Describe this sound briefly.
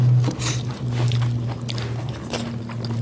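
Close-up chewing and biting sounds of people eating chicken and dhido by hand: scattered short wet clicks and smacks over a low steady hum.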